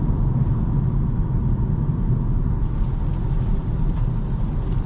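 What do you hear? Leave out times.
Steady road and tyre rumble with a low engine hum, heard inside the cabin of a petrol Opel Corsa driving through a road tunnel.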